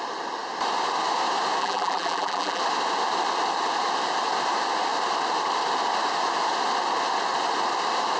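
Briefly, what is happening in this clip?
Steady rush of flowing river water.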